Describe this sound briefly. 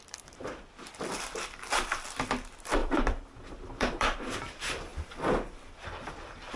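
Rustling and clattering of small parts and packaging being handled on a workbench, with a few irregular sharp clicks.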